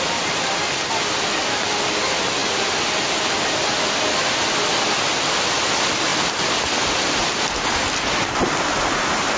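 Steady, even hiss of rushing water, growing slightly louder in the second half, with a few faint ticks near the end.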